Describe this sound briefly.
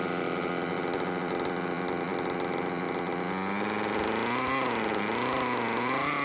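Modded LRP .32 nitro RC engine running on the bench during break-in. It runs at a steady low speed.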